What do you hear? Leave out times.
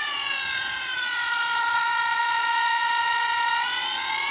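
Golden Motor 5 kW 48 V brushless electric outboard motor spinning the lower unit and propeller out of the water, with a high, siren-like whine.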